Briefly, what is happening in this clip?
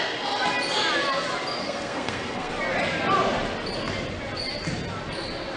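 Basketball being dribbled on a hardwood gym floor, with short high squeaks from players' shoes and voices calling out, all echoing in a large gymnasium.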